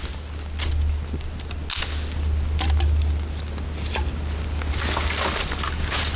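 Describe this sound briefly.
Freshly lit campfire of dry kindling crackling.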